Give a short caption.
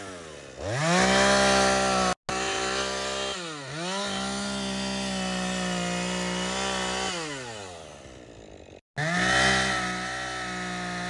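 Petrol chainsaw running at high revs while cutting into a wooden log. Several times the engine note sags in pitch and climbs back as the chain bites and frees, and the sound breaks off abruptly for an instant a few times.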